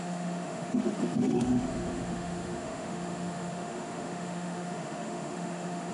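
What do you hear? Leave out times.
A metal hand-tool blade scraping and cutting back and forth through the dried clay of an earthen oven dome. It comes in quick rasping strokes.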